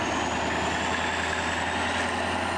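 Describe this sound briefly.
OSE A.351-class Alsthom diesel locomotive with its Pielstick engine running as it hauls a train past close by, a steady low engine drone under the rolling noise of the train.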